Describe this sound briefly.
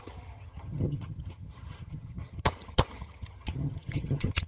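Handgun firing strings of shots in practical-shooting competition, mostly as quick pairs, about two dozen shots in all, with short pauses and a low rumble between strings.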